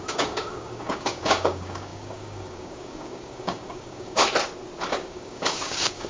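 A cat shifting about on a delivery bag, the bag rustling and crinkling in short, irregular bursts, the loudest about four and a half seconds in and again near the end.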